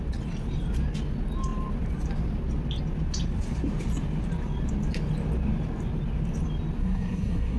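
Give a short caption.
Close-miked eating sounds: soft, wet mouth clicks and chewing as sticky rice with fried coconut serundeng and beef is eaten by hand.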